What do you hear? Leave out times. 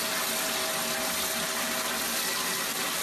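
Wet drum magnetic separators running: a steady machine hum with several constant motor tones, over the rush of water and slurry flowing through the machines.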